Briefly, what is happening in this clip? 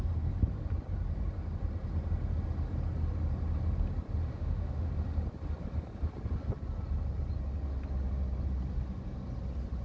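Inside a moving car: a steady low rumble of engine and road noise.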